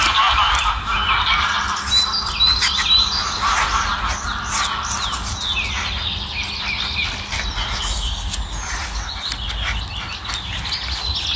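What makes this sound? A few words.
goose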